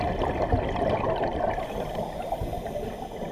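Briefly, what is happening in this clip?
Scuba diver breathing through a regulator underwater: short inhalation hisses and longer bursts of exhaled bubbles.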